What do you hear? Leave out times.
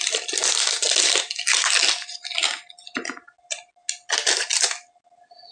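Plastic packaging being torn open and crinkled.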